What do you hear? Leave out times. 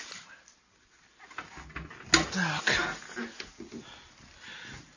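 Car bonnet being opened: a few light clicks and knocks.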